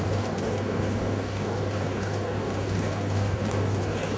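Duck breast searing skin-side down in a hot oiled pan: a steady frying sizzle with small crackles, over a steady low hum.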